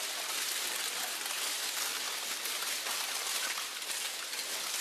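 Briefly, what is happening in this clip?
Tiles crunching and cracking under the feet of many people walking over them: a dense, continuous crackle of small sharp snaps, as the tiles are crushed to fragments and powder.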